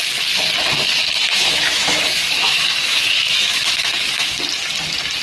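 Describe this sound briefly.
Sliced shallots, garlic, red chili, lemongrass and bay leaves sizzling steadily in hot oil in a non-stick wok as the aromatics are sautéed until fragrant. A silicone spatula stirring them clicks against the pan now and then.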